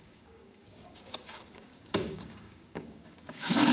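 Hands handling a drawer-style cardboard shoebox: a light knock, a click a moment later, then a short, louder rubbing scrape of cardboard near the end as a drawer is worked in the box.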